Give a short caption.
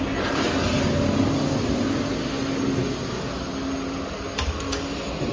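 Commercial toilet flushing through its automatic sensor flushometer valve.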